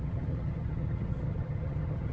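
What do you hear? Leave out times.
Scania S500 truck's V8 diesel running steadily at cruising speed, a constant low drone mixed with road and tyre noise, heard from inside the cab.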